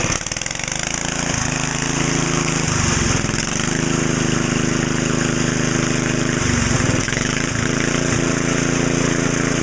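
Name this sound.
tractor engine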